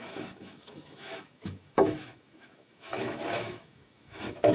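Wood scraping against wood in short strokes, with one sharp knock about two seconds in: a notched timber rafter being worked onto its seat on a beam.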